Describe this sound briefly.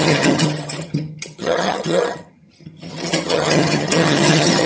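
Domestic straight-stitch sewing machine stitching blouse fabric.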